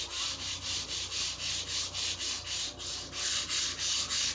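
Sandpaper worked by hand over a long moulded workpiece in quick, even back-and-forth strokes, a rhythmic hiss that gets louder about three and a half seconds in.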